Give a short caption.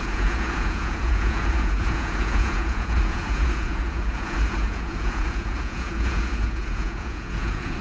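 Wind rushing and buffeting over the microphone of a camera on a sport motorcycle at freeway speed.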